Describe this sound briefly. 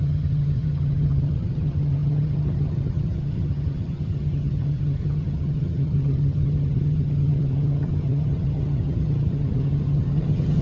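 Touchless Laserwash 4000 car wash rinsing the car with high-pressure water jets, heard from inside the car. A steady low hum runs underneath.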